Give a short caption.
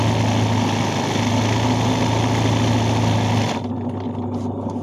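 Sewing machine stitching free-hand embroidery on cloth in a hoop, its motor running steadily with a low hum.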